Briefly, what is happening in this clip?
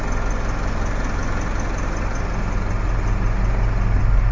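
Mitsubishi Fuso Canter's 3.0-litre turbo diesel engine idling steadily, heard from inside the cab.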